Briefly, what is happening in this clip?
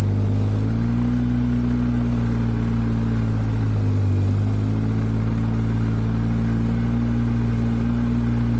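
An engine runs steadily under load, towing a wakeboard rider through snow on a rope. Its pitch dips and rises a few times.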